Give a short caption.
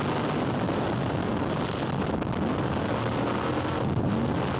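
Crate Sportsman dirt-track car's V8 engine racing, heard from inside the cockpit. It runs hard on the straights, drops in pitch as the throttle comes off for each turn.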